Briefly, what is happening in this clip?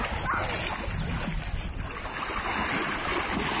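Water splashing and sloshing as several people swim through a muddy pond, in irregular strokes.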